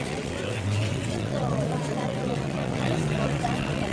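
Voices and chatter in a street crowd, with a vehicle engine's steady low hum coming in about a second in and running under the talk.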